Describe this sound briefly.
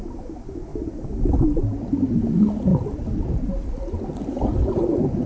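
Muffled underwater rumble of water moving around a microphone held beneath the surface, with bubbling and crackles from swimmers' movements.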